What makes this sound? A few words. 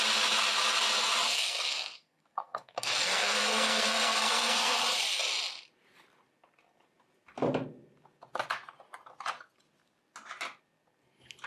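electric screwdriver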